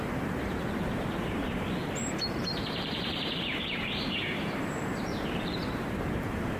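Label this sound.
bird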